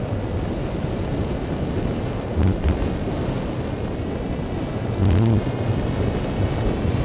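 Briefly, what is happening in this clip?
Steady loud wind rumble buffeting a drone's onboard microphone, with a faint high whine from its propeller motors underneath; a few stronger gusts come now and then.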